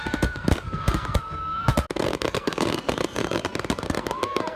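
Aerial fireworks bursting in quick succession: rapid bangs and dense crackling, with a long, slowly falling whistle over them in the first two seconds.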